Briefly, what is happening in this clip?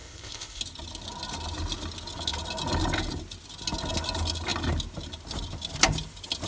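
A hamster running in a plastic exercise wheel.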